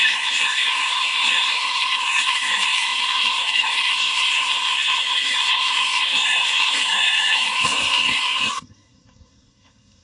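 Pneumatic cut-off tool running at speed with a high whine, its wheel grinding into the sheet-steel bracket, the pitch dipping briefly as it bites under load. The tool stops about eight and a half seconds in, leaving a few faint knocks.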